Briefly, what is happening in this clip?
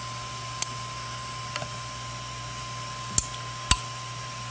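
A metal scraper blade prying under a 3D print's raft on the printer's build plate, giving about half a dozen sharp clicks and knocks.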